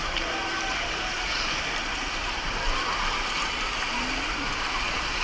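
Steady rushing and splashing of water as waves roll through a wave pool, with faint distant voices of people in the pool.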